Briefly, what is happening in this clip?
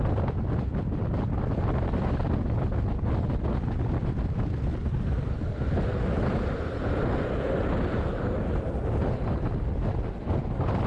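Wind buffeting the microphone over the steady rumble of a Rhaetian Railway train running along the track, heard from an open window of the moving train.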